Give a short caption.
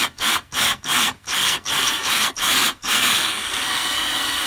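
Power drill turning a 1.5-inch hole saw through the plastic top of a fuel tank.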